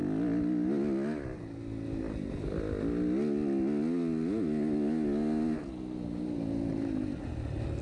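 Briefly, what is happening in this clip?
Yamaha motocross bike's engine heard from on board, revving up and falling back over and over as the throttle is worked around the track, with brief drops where it is shut off.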